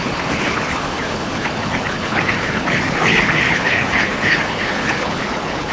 Lithuania, Vilnius, city ducks
ducks at river